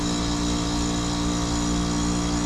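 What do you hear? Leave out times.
Outdoor unit of a 2002 Goodman CPLJ 5-ton heat pump running steadily, with its compressor humming and its condenser fan turning.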